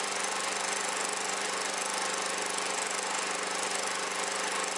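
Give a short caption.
Engine running at a steady speed in standard trim, without HHO, driving a generator under a constant electrical load of about 350 watts. The note holds even, with no change in speed.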